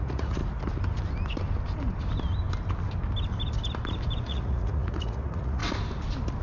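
Tennis court ambience: footsteps and scattered ball bounces on the hard court over a steady low rumble. A quick run of high chirps comes midway, and a single sharp smack about six seconds in.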